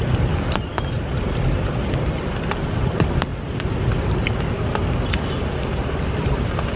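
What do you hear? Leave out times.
Wind buffeting the microphone in a steady low rumble, with a few sharp clicks of a metal fork against a plate.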